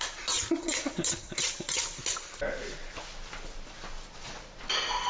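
Metal spoon clinking and scraping against a stainless steel mixing bowl as a corn relish is tossed. There is a quick run of clinks through the first two seconds or so, then it turns quieter.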